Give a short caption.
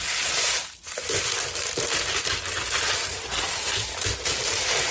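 Tissue paper and packaging crinkling and rustling as a woven straw pouch is handled and tucked into a cardboard gift box. The rustling comes in two stretches.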